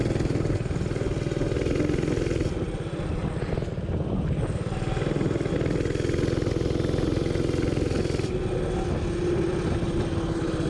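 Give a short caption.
Realtree RT200 mini bike's 196cc single-cylinder four-stroke engine running at speed under load, through a custom exhaust with a stage 1 kit and the governor spring zip-tied. The engine note holds steady with small rises and falls in pitch as the throttle varies.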